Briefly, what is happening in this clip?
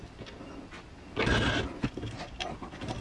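Hand assembly of a 1/10 scale RC crawler's metal chassis and leaf-spring mounts: irregular clicks, taps and small rattles of screws, nuts and a hex driver against metal and plastic parts.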